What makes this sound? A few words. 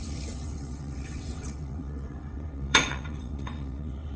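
pouring water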